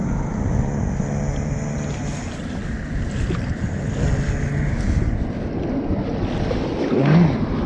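Wind buffeting the microphone, with small waves lapping at the lake shore underneath.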